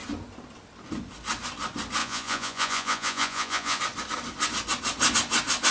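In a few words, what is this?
paintbrush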